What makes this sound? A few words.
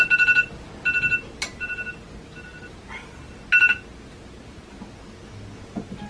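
phone alarm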